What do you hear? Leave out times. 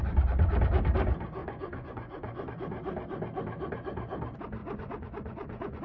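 Antique Barnes No. 2 foot-powered scroll saw running, its blade cutting through a wooden board with fast, even rasping strokes.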